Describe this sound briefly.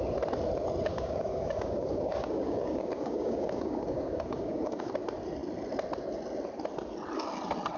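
Skateboard wheels rolling steadily over a concrete sidewalk, a continuous rumble with light clicks as the wheels cross pavement joints and grit.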